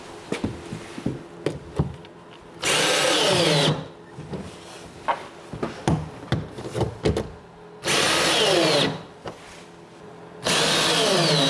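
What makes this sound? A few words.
cordless drill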